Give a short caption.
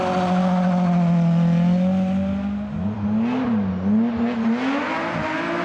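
Historic rally cars, Mk2 Ford Escorts and a BMW E30, driven hard one after another. Their engines rev high, and the pitch repeatedly climbs and drops through gear changes and lifts.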